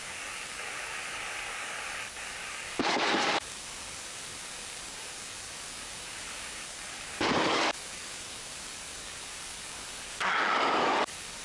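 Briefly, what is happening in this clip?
Steady static hiss of a light aircraft's cockpit intercom audio while taxiing, with no clear engine note.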